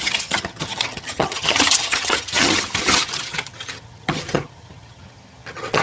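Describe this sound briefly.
Handling of a 1992 Norwegian SR92 ration pack: a plastic bag crinkling and the cardboard box being slid out and opened.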